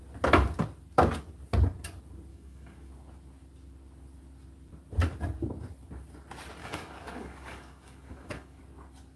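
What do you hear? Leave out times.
Indesit IDC8T3 condenser tumble dryer running, with a steady hum while the drum turns. Irregular thuds and knocks come from the load tumbling in the drum.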